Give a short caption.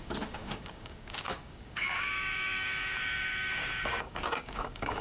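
Nail clippers snipping fingernails: scattered sharp clicks.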